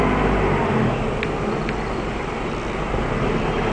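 Car engine running at low speed with tyre and road noise, heard from inside the car's cabin as it moves slowly.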